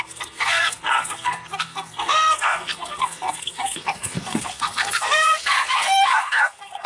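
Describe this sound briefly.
Chickens clucking and squawking over and over, alarmed by a dog chasing them.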